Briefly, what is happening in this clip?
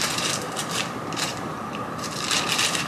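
Soft, intermittent rustling and crinkling of packaging being unwrapped by hand, a paper wrapping and a cloth pouch, with a few sharper crinkles here and there.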